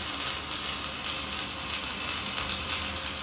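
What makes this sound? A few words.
welding arc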